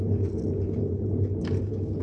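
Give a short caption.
A steady low hum with a few sharp clicks and light scraping from small metal hand tools working a gold necklace.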